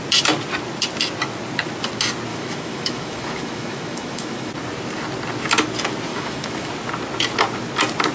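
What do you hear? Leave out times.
Small screwdriver and screws clicking and tapping against a metal stand bracket as screws are set and driven in by hand. The clicks are irregular and come in two spells.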